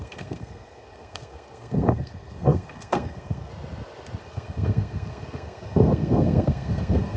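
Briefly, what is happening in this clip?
A few scattered knocks and clatter of tools being handled.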